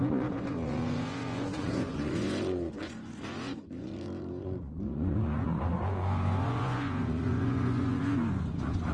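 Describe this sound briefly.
Off-road race buggy engine at high revs, its pitch rising and falling again and again as it accelerates, lifts off and passes by.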